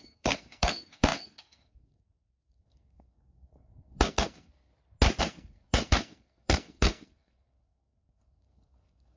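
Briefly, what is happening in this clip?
B&T APC9 9mm short-barrelled rifle firing a stage: sharp shots in quick pairs and short strings.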